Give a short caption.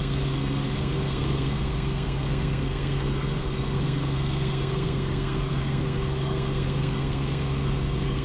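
Helicopter in steady flight: a loud, unchanging drone of engine and rotor with a thin high whine on top.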